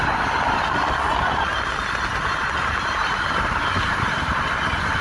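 A car driving at speed on an open road: steady tyre and wind noise.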